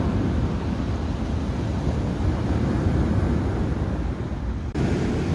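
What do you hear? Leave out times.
Sea surf breaking on the beach with wind rumbling on the microphone, a steady rush that swells and eases.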